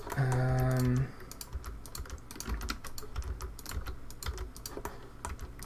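Computer keyboard keys and mouse buttons clicking irregularly, several clicks a second, as shortcuts and mouse actions are entered in 3D software, with a short steady hum about half a second in.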